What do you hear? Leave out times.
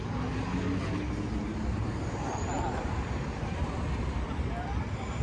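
City street ambience: a steady rumble of road traffic with snatches of passers-by talking.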